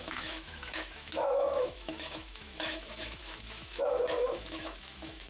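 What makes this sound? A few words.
stir-frying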